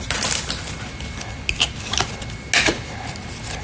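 Glossy chromium trading cards being slid and flipped one over another in the hands: a few short, soft clicks and slides, the sharpest a little under three seconds in.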